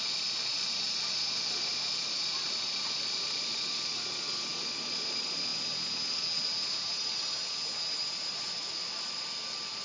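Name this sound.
insects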